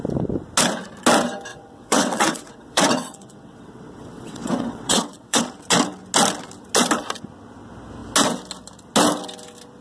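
A foot stamping repeatedly on a microwave oven's sheet-metal panel to knock out the turntable motor: about a dozen hard, uneven thuds, several with a short metallic ring.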